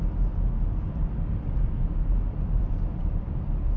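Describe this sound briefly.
Road and engine noise inside a moving car's cabin: a steady low rumble.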